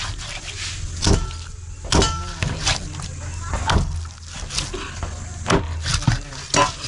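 Large knife chopping through a big trevally on a wooden chopping board: about five sharp chops at uneven intervals, with quieter cutting between them.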